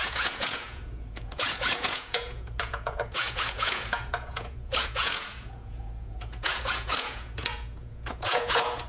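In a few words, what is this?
impact driver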